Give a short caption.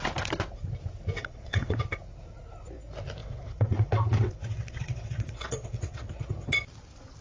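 Flour shaken through a stainless steel sifter into a glass mixing bowl.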